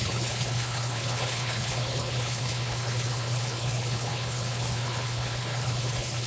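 Steady rushing noise over a constant low hum, as of a motor or machine running without change.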